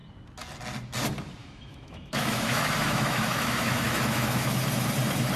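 Cordless drill cutting into the acrylic door of a Rans S6 for a vent opening. After a couple of short blips, it starts suddenly about two seconds in and runs steadily, a hum under a broad grinding hiss.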